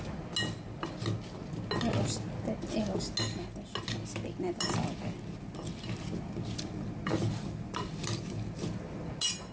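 Metal spoon stirring and scraping through diced sweet potato in a glass bowl, with irregular clinks of the spoon against the glass; the sharpest, ringing clink comes near the end.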